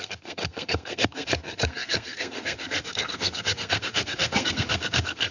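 A Demko FreeReign fixed-blade knife held crosswise and scraped quickly down a wooden stick, about five rasping strokes a second, raising fine wood fuzz for tinder.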